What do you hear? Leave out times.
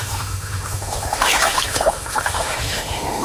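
Hands sloshing and squelching through shallow muddy water, in a few short splashes.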